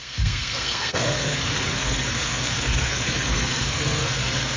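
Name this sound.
frying food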